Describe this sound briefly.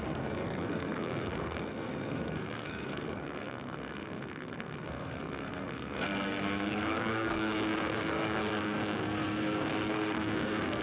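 An engine drone with a steady pitch that shifts slightly now and then.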